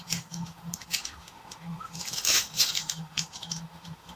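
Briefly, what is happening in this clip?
A ball of clay with a dried, hardened crust being squeezed and torn open by hand, the crust cracking and crackling in many sharp, irregular cracks that come in clusters with short pauses between. A steady low hum runs underneath.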